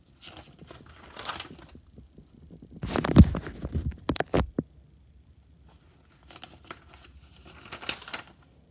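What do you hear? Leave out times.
Pages of a spiral-bound notebook being turned and smoothed by hand: paper rustling in several short bursts.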